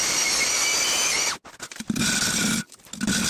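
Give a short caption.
Handheld diamond core drill with a wide core bit boring into a soft stone wall: a steady high whine over grinding, its pitch wavering as the bit cuts, in three long runs broken by short pauses.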